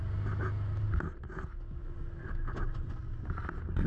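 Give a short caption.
Can-Am Commander side-by-side's engine running at low speed, heard from inside the open cab, the low rumble swelling and easing several times as it creeps up to the pump. Scattered sharp knocks and rattles from the cab.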